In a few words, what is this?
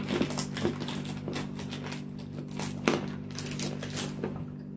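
snack packet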